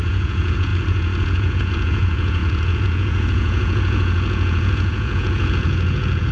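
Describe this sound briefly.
Aprilia RSV4's V4 engine running steadily at road speed, heard from the rider's seat.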